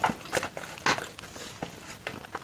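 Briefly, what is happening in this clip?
A person chewing and biting into grilled chicken close to the microphone: quiet, irregular crunchy clicks.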